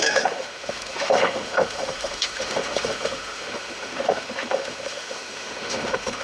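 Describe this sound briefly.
Steady hissing rush of water and wind around a sailing yacht under way in rough sea.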